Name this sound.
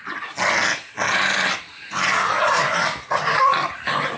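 dog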